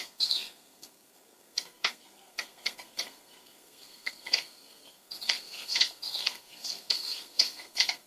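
Irregular light clicks and small knocks from an ICS M1 Garand airsoft rifle being handled, its parts clicking as they are worked. The clicks come more thickly in the second half.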